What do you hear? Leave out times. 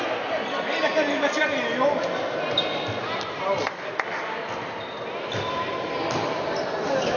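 A handball being bounced on a wooden sports-hall floor during play, mixed with players' shouted calls, all echoing in the large hall.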